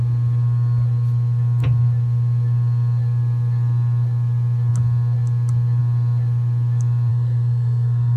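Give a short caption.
Steady electrical hum with a faint high whine from the traffic signal controller and its cabinet equipment. A few faint, light clicks are scattered through it.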